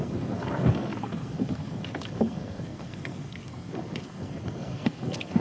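Wet fishing net being handled over the side of a wooden rowboat while a pike is worked free of it: water splashing and dripping with a steady rustle, and a few sharp knocks near the end.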